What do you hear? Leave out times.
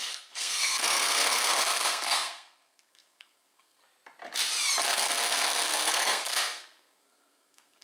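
Cordless impact driver with a Phillips bit driving screws through a metal mounting plate into a wooden plank.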